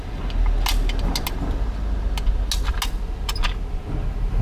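Sharp metallic clicks from a wall-mounted combination key lock box being worked by hand, about ten irregularly spaced clicks as the code is set and the box opened, over a low rumble.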